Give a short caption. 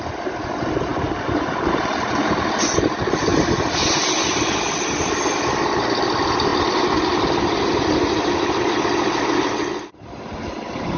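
Class 170 Turbostar diesel multiple unit coming into the station: a rumble of wheels on rail and underfloor engines.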